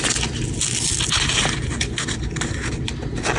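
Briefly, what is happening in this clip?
Paper coin-roll wrapper being crinkled and torn open by hand, in irregular bursts of crackling with a few sharper clicks among them.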